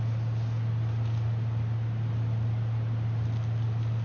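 A steady low hum runs throughout, with faint crinkling of plastic masking sheeting and masking tape being pressed down by hand.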